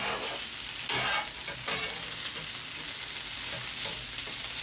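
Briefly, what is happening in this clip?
Fried rice sizzling on a Steelmade USA steel flat-top griddle, with frequent sharp clicks and scrapes as a spatula and food mover chop and turn it against the steel plate.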